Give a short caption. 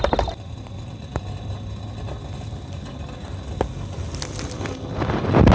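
Crickets trilling steadily.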